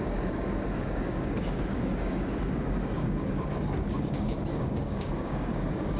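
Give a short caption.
Mitsubishi Lancer Evo IX rally car's turbocharged 2.0-litre four-cylinder engine under hard driving, heard from inside the cabin over road and tyre noise.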